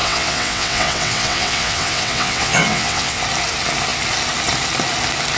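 Sausages and sliced onions sizzling as they fry in a pan, a steady hiss with one light tap about two and a half seconds in. The sound cuts off abruptly near the end.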